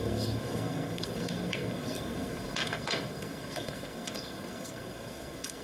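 Felt-tip marker writing faintly on paper, then a few sharp clicks as the marker is handled and set down, the loudest two close together near the middle.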